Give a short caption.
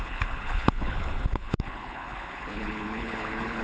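KTM 200EXC single-cylinder two-stroke dirt bike engine running while the bike moves along rough ground, heard from a helmet camera with wind noise.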